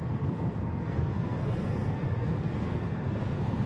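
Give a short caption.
Steady road and engine noise heard from inside a moving car's cabin, a low tyre rumble that holds even throughout, with a few faint ticks.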